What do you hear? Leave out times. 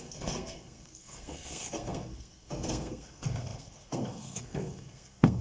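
Footsteps walking on a hard surface.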